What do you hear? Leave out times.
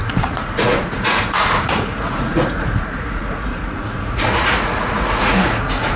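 Scattered clicks and knocks of objects being handled on a desk over low room tone.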